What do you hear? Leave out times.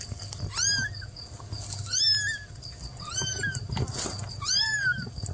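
Newborn kittens mewing.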